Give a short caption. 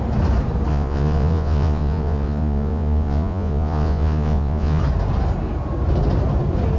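Alexander Dennis Enviro500 MK2 Euro 3 double-decker bus under way, heard from inside the lower deck: its diesel engine drones steadily, with light rattles of the body and fittings now and then.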